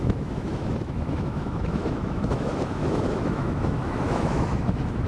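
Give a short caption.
Strong, gusty wind blowing across the camcorder microphone, a steady rush with small swells.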